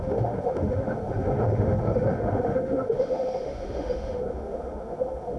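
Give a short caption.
Scuba diver breathing through a regulator underwater.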